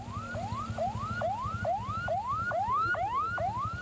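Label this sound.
siren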